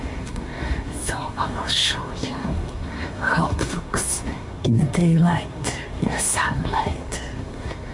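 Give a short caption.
A woman whispering in short phrases, with sharp hissing on the consonants.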